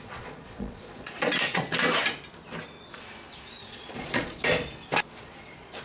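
Metal clanks and rattles of a floor jack and a steel jack stand being worked under the front of a pickup: a clattering burst about one and a half seconds in, another near four and a half seconds, then a single sharp knock.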